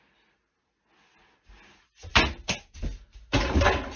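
A small basketball thumping: a few sharp thuds a little over two seconds in, then a louder bang against the mini hoop's backboard on the wardrobe door.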